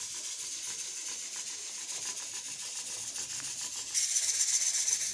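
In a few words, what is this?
hiss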